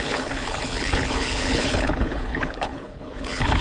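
Scott Spark full-suspension mountain bike descending a rocky dirt singletrack: tyres rolling over dirt and stones, with continuous clicking and rattling from the bike's drivetrain and frame, over a low rumble of wind on the camera.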